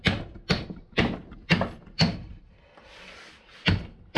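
Lump hammer striking a CV joint on a driveshaft held in a vice, knocking the joint off the shaft: sharp metallic blows about two a second, a short pause, then two more blows near the end.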